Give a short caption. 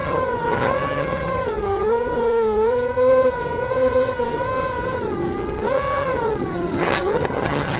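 Emax Nighthawk racing quadcopter's 2280KV brushless motors and 5040 propellers whining, the pitch swinging up and down with the throttle through hard 180° turns.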